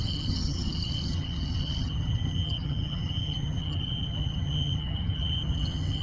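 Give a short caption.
Crickets and other night grass insects chirping: one steady pulsing chirp holds throughout, while higher trills come and go above it over a low rumble.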